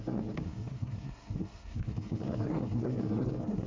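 Wind buffeting an outdoor camera microphone: an irregular low rumble with rustling, easing briefly about one and a half seconds in.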